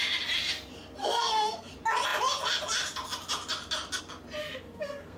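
Hard, high-pitched laughter in quick, rapid pulses from a person being tickled.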